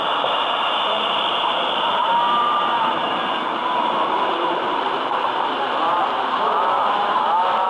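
Model freight train rolling past close by on the layout's track, a steady rolling noise, with indistinct voices of people talking in the background that grow more noticeable near the end.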